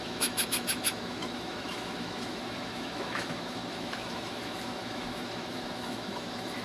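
Steady room tone with a faint hum. About half a second in, a quick run of five sharp clicks breaks it, and later there are a couple of fainter ticks.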